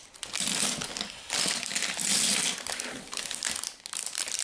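Loose plastic Lego pieces clicking and clattering against each other and the tabletop as hands rummage through a pile, an uneven run of small rapid clicks.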